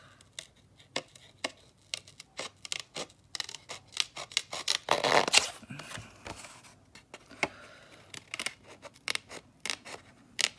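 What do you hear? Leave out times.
Small Tim Holtz craft scissors snipping paper in many short cuts while cutting out a stamped image.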